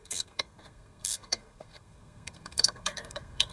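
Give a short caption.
Ratchet wrench clicking in short runs as nuts are tightened down onto a gasket.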